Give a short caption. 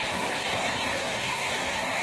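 Passenger train hauled by an Indian Railways WAP7 electric locomotive passing at speed.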